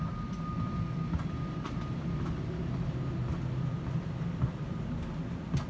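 Steady low hum of the Embraer E190-E2's cabin air system, with a faint steady high tone and a few light scattered clicks.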